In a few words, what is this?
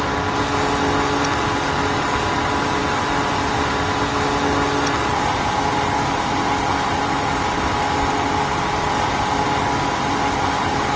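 heater fan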